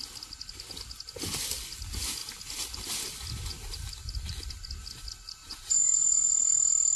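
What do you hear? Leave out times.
Forest ambience of insects buzzing in steady high tones, with a few short bird chirps and a low rumble under the loudest stretch.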